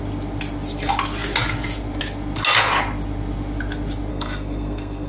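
Metal spoon clicking and scraping in a plastic yogurt cup, a series of small clicks with one sharper click about two and a half seconds in. A faint steady hum runs underneath.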